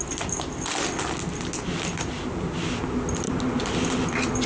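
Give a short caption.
A kitten playing with a string wand toy: light metallic jingling in short bursts, with sharp taps and knocks as it bats and wrestles the toy.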